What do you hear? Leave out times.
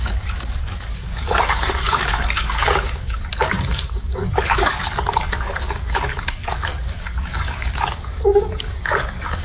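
Soapy water sloshing and splashing in a bathroom sink as hands wash and rub a baby monkey.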